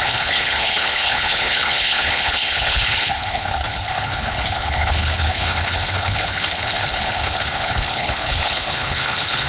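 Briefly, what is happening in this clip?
Hot oil sizzling in a black enamel pot over a wood fire, a steady hiss.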